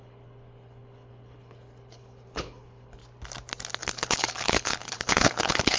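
Foil wrapper of a trading-card pack being torn open and crinkled: a dense crackling rustle that follows a single sharp snap about two and a half seconds in, over a low steady hum.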